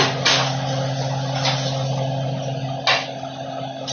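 A few short clatters and rustles as raw salmon pieces are laid into a pot of sliced eggplant and onion, the loudest pair near the end, over a steady low hum.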